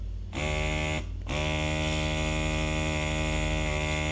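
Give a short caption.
Aerocolor battery airbrush pen's small air pump buzzing steadily as it sprays ink through the marker tip. It cuts out and restarts several times.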